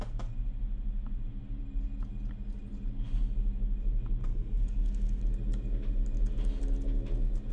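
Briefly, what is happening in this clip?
A low, steady rumbling drone that slowly grows louder, with scattered clicks and ticks over it.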